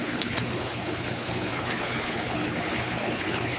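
A steady mechanical hum with a constant low pitch, like a running fan or motor, with a few faint clicks in the first two seconds.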